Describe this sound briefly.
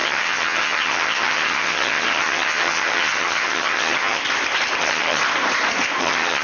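A large audience of schoolchildren applauding: steady, dense clapping.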